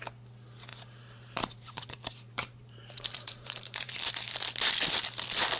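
A few light taps as trading cards are set down. Then, from about two and a half seconds in, the foil wrapper of a hockey card pack is torn open and crumpled, with loud, continuous crinkling.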